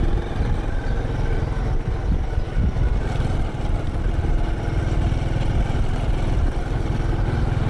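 Motorcycle engine running steadily while riding along, with heavy wind rumble on the microphone.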